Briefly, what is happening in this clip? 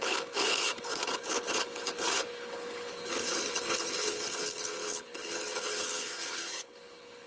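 Turning tool cutting into a wood-and-resin disc spinning on a lathe: a hissing, scraping cut that comes in bursts as the tool is pressed in and eased off.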